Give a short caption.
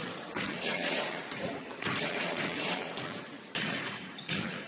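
Basketballs bouncing irregularly on a hardwood gym floor, several sharp thuds scattered close together, with people talking in the background.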